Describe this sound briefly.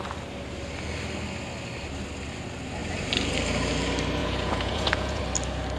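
A few sharp clicks as fishing tackle is handled.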